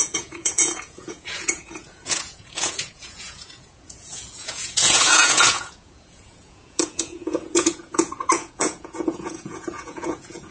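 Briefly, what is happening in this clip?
Hands reassembling a diaphragm septic-tank air blower: its plastic cover and parts clicking, knocking and scraping as they are fitted and pressed into place, in irregular bursts with short pauses.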